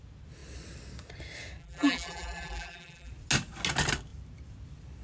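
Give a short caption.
Makeup items being handled: a short rustle.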